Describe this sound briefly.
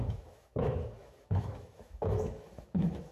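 Footsteps climbing bare wooden stairs: about six heavy thuds at a steady pace, each trailing off briefly.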